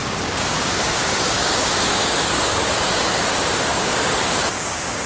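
Waterfall rushing: water pouring over rocks in a loud, steady roar of noise, a little softer and duller for the last second or so.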